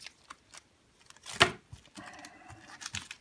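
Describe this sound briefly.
Foil Pokémon booster pack wrapper crinkling and tearing as it is opened by hand: irregular crackles.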